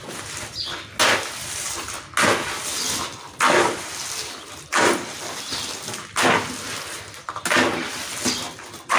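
Steel shovel digging and scraping into a wet pile of gravel, sand and cement, turning the concrete mix over by hand in seven regular strokes about a second and a quarter apart, each a sharp scrape followed by a gritty rattle of stones.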